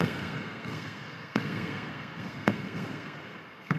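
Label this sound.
basketball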